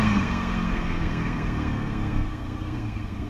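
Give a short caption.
Dirt bike engine running on an off-road trail, its pitch rising and falling as the throttle is worked, with a few brief louder knocks along the way.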